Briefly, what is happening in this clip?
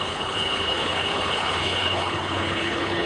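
Dense mixed road traffic of auto-rickshaws, motorcycles, cars and buses running through an intersection, with frequent short horn toots throughout.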